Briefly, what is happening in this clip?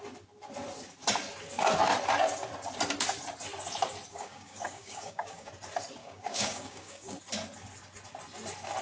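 Engine coolant dribbling out of the opened thermostat housing into a catch container, under irregular small clicks, taps and rustles of hands working in the engine bay.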